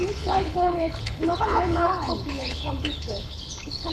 Berlin: Vermessungspunkt Friedelstraße / Maybachufer - Klangvermessung Kreuzkölln ::: 04.07.2010 ::: 06:44